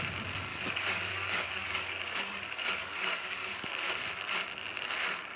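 Small electric blender running at full speed, its blades churning chopped red chilies, shallots, garlic and shrimp paste with a little oil into a wet spice paste. A steady, loud whirring.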